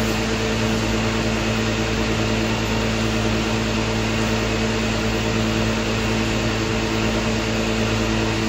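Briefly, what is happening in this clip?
Steady electrical hum with a light hiss, a constant background drone of the room.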